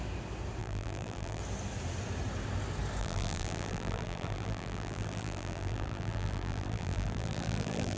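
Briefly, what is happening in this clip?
Road traffic: cars and a motor scooter driving past close by over a steady low rumble.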